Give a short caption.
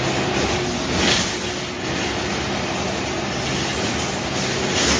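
Mercedes-Benz O345 Türk city bus's straight-six diesel engine running in service, its note stepping up and down in pitch as it pulls away, runs and slows.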